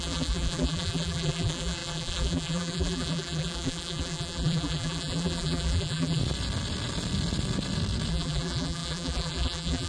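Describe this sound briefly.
Wire-feed (MIG) welding arc running steadily as a layer of a multi-pass weld is laid. Before it, other steady shop noise.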